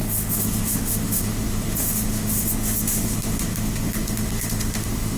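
Writing by hand on lined spiral-notebook paper: a run of short, scratchy strokes as numbers are written out, over a steady low hum.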